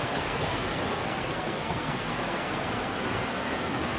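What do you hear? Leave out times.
Steady rush of a rocky creek's water flowing over boulders, even and unbroken throughout.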